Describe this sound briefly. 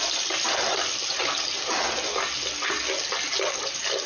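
Paste frying in hot soybean oil in a pot, a steady sizzle with the scrapes and taps of a spoon stirring it as the paste browns.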